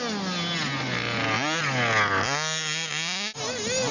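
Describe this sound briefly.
1/8-scale radio-controlled off-road buggies racing, their motors whining up and down in pitch over and over as they accelerate and brake around the track, several at once.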